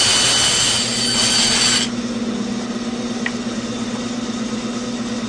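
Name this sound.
bandsaw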